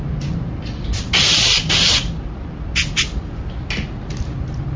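Dental air-water syringe blowing hissing blasts into the mouth: two loud blasts of about half a second each, about one and a half seconds in, then a few short puffs.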